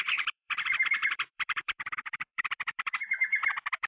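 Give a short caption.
Yellow-vented bulbul (trucukan) lure recording.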